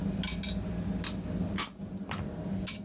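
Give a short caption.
Hand hammer striking a red-hot rivet at the pivot of a pair of blacksmith tongs on a steel anvil, peening the rivet head over. Sharp ringing blows come in quick runs with short pauses, over a steady low hum.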